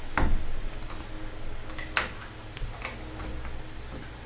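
Scattered clicks and light knocks of stiff electrical wires and plastic wire nuts being pushed back into a metal ceiling junction box, the sharpest about half a second in.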